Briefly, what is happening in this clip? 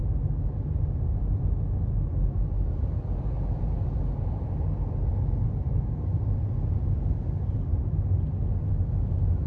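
Steady low rumble of road and engine noise inside a moving car's cabin.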